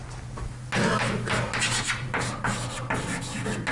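Handwriting on a board: a quick run of short, scratchy strokes beginning about a second in, over a steady low hum.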